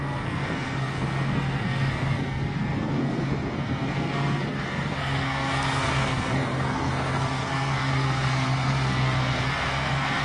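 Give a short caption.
A Claas Jaguar self-propelled forage harvester chopping grass under load, its engine and chopper drum running steadily as it blows the crop into a trailer, together with the engine of the Fendt tractor pulling the trailer alongside.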